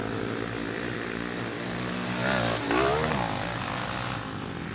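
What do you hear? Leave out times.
Youth racing ATV engines revving up and down as the quads ride the course.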